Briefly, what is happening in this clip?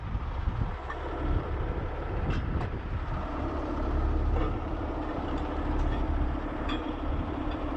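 Diesel engine of a heavy rotator tow truck running under load as its hydraulic winch takes up the lifting cables.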